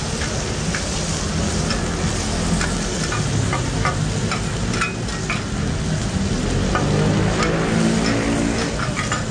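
Oil sizzling steadily on a large flat griddle pan as hoy tod (crispy shellfish-and-egg pancakes) fry, with metal spatulas scraping and clacking against the pan in short irregular clicks.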